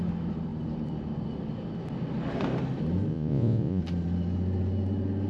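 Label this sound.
car engine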